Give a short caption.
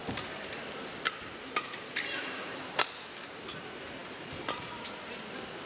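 Badminton rackets striking a shuttlecock back and forth in a rally: about ten sharp hits at irregular intervals.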